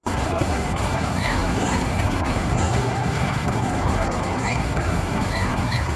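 Mute swan cygnets peeping: about eight short, high, whistled calls, spaced irregularly, over a steady background hiss. The sound drops out for a moment just after the start.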